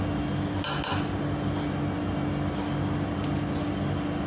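Two quick metal clinks, a fraction of a second apart, about a second in: a utensil knocking against a stainless steel bowl while scooping rice-and-vegetable stuffing, over a steady low hum.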